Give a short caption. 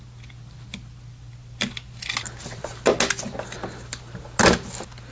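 Snap-off utility knife blade scraping and nicking electrical tape on a vehicle wiring harness, heard as scattered light clicks and short scrapes.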